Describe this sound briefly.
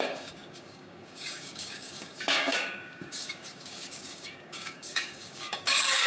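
Domed bronze helmet plates clinking and knocking against each other and on a steel work table as they are handled and set in place: a few separate knocks, one with a short metallic ring.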